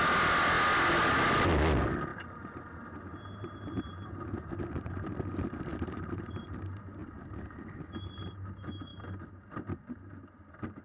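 Suzuki Hayabusa 1300 inline-four at full throttle in a race car, cutting out abruptly about two seconds in as the engine fails. The car then coasts and bounces across grass with rumbling, rattling and scattered knocks, a few short high-pitched beeps, and fades down near the end.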